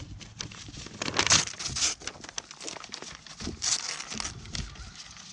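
Irregular crackling and rustling right at the microphone as a goat noses at the camera, its muzzle brushing and rubbing against it, loudest about one and a half seconds in and again about three and a half seconds in.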